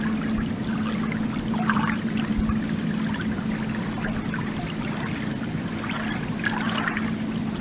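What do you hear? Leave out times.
Lake water splashing and lapping against the hull of a moving boat in irregular surges.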